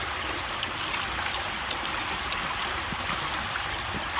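Shallow creek running over rocks: a steady rush of water, with a few faint clicks.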